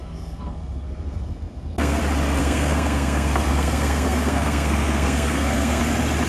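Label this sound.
diesel engine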